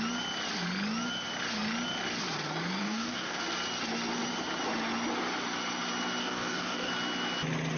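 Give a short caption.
Large wood chippers' engines working.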